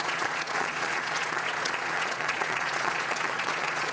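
Audience applauding: many hands clapping together at a steady level, over a faint steady low hum.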